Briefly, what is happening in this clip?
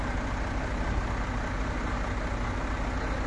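Heavy diesel engine idling steadily, a constant low rumble with no revving.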